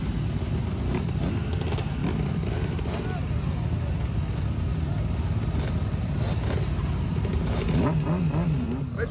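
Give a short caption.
Dirt bike and four-wheeler engines running during a group ride, a heavy, steady low rumble throughout.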